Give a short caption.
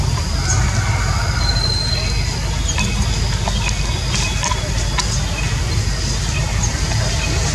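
Forest ambience.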